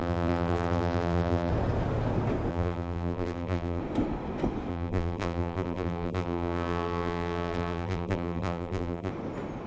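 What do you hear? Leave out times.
Small diesel shunting locomotive running past with a steady low engine rumble while hauling a passenger carriage. After the engine fades, the carriage wheels click over the rail joints.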